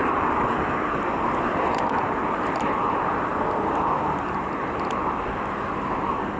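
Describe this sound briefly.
Road traffic.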